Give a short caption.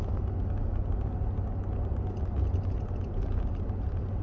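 Pickup truck driving at road speed, heard from inside the cab: a steady low engine and tyre drone.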